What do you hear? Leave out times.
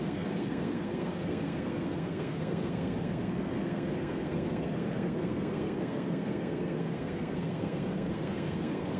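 Covered hopper cars of a freight sand train rolling past: a steady, loud rumble of steel wheels on rail, with occasional clicks and faint wheel squeal.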